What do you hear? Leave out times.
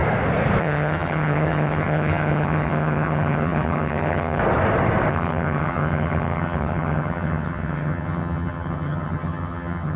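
Antonov An-124's four turbofan engines on landing approach and touchdown.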